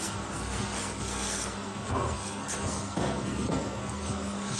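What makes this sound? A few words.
objects handled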